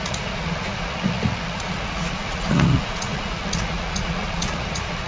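Soft computer mouse clicks, about two a second and unevenly spaced, over a low steady room hum; a short low hum of a voice about two and a half seconds in.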